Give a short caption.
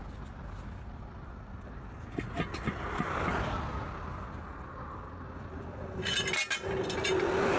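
A steel tire iron clinks and scrapes against a steel truck wheel rim in short clusters as the tire bead is levered. Vehicles pass on the road in about three swells that rise and fade.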